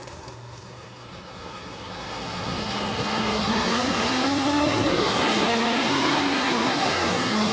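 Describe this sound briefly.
Pulling-truck engine at high revs under load.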